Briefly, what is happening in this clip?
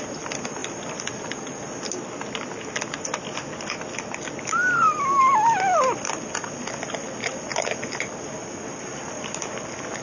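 Kittens growling over their dry kibble while they eat: several drawn-out calls that slide down in pitch.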